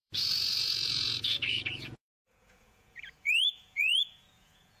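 Common iora (cipoh) calls: a loud, harsh, rasping call lasting nearly two seconds, then after a pause two clear whistles that each rise in pitch.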